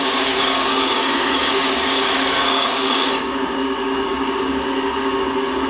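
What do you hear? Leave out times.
Electric grinder with a diamond wheel running steadily while a steel lathe thread-cutting tool bit is ground against it in spells.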